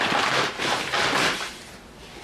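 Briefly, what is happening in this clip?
Yellow padded paper mailing envelope being torn open and handled.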